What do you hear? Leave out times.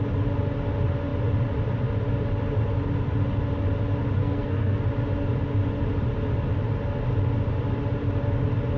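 Laminar flow cabinet's blower fan running steadily: an even rush of air with a constant hum.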